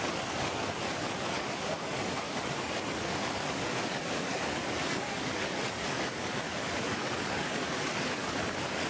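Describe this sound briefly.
Waterfall cascading down rock ledges into a pool: a loud, steady rush of falling water.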